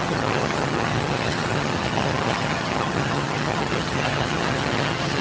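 Fast-flowing river current rushing steadily past, a loud even noise with no breaks.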